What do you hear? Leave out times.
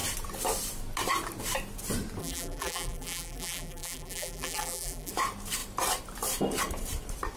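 A spatula scraping and knocking against a non-stick kadai as crumbly besan is stirred and roasted in ghee.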